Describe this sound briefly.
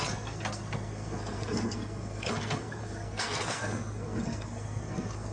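Komatsu PC75 hydraulic excavator's diesel engine running steadily under digging load, with the steel bucket repeatedly scraping and knocking through rocky soil in short loud bursts.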